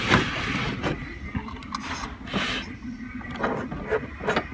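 Handling noise from a loosened plastic water pump and its wires being moved and rubbed: a sharp click at the start, two spells of scraping, then several short clicks near the end.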